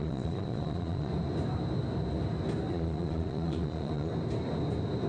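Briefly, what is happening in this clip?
Steady low rumble of a moving streetcar heard from inside the car, its wheels running on street track, with a thin steady high whine over it and a few faint clicks.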